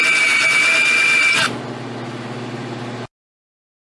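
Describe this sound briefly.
Cordless drill with a small bit drilling into a broken steel bolt. It runs in a few short bursts.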